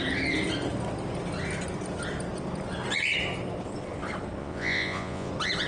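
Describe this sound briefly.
Cockatiels giving short, sharp chirping calls, about ten of them spread unevenly.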